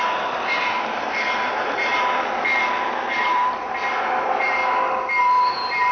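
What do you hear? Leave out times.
1:29-scale model train rolling along garden track, heard from on board a boxcar.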